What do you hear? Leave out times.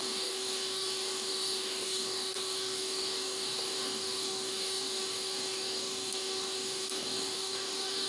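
DC TIG arc welding 304 stainless steel to titanium with 308L stainless filler rod: a steady hiss with a constant hum under it, broken by a few sharp clicks.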